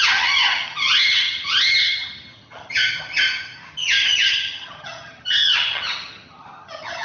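Rose-ringed (Indian ringneck) parakeet calling loudly: a run of harsh pitched notes that sweep up and down, in about four clusters with short breaks between them.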